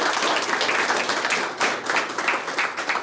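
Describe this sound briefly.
A small group of people applauding.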